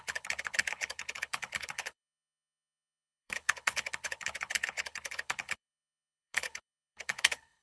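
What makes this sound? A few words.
keyboard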